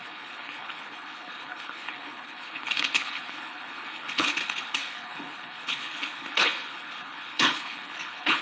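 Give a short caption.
Scattered sharp clicks and knocks at uneven intervals, about twenty of them, over a faint steady tone.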